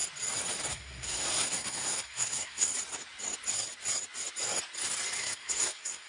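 Makita electric demolition hammer chiselling into concrete rubble in a hole cut through a concrete slab, a dense rattling hammering with sharp knocks. It stops about six seconds in.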